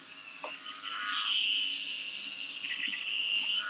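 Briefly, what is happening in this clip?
Electric hair clippers running with a steady buzz that grows louder in a few short spells as the blade cuts into the hair, cutting in a baseline.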